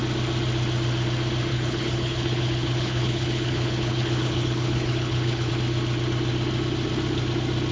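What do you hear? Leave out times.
1962 Amphicar 770's rear-mounted British four-cylinder engine idling steadily, just started.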